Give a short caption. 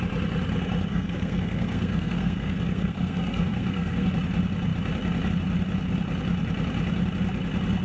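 Turbocharged Harley-Davidson V-Rod's liquid-cooled Revolution V-twin idling steadily at about 1100–1300 rpm on a dyno.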